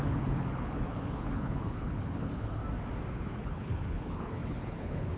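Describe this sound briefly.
Steady road traffic on a city street.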